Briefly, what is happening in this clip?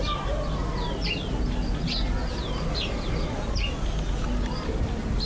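Cape sparrows chirping.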